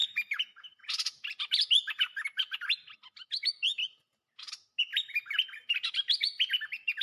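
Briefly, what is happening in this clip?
Caged decoy bulbul calling: rapid, chattering chirps in long runs with short breaks.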